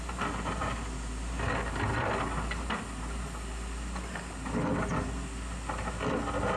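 Doosan DX140W wheeled excavator's diesel engine running steadily at work, with irregular scraping and knocking of rock and soil every second or two as the bucket digs into the hillside.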